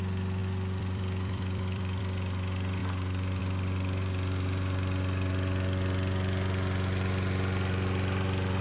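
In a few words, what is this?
lawn mower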